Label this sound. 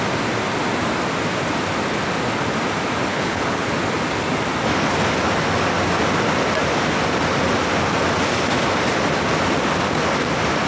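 rushing noise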